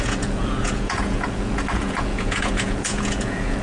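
Computer keyboard typing: scattered, irregular keystrokes as a word is deleted and another typed in its place, with a sharper key click just after the start and another about three seconds in.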